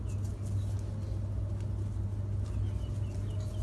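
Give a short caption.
A kitten playing with a small ball on a tiled floor.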